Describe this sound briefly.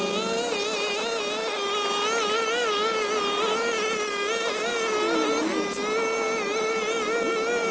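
Hyper Tough 25cc two-stroke string trimmer running at high speed while cutting grass, its pitch wavering constantly with the throttle and load.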